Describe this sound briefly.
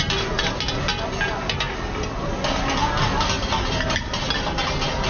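Street-food stall cooking: metal utensils clinking and scraping while food sizzles, with many quick sharp clicks over a steady hiss and faint crowd chatter behind.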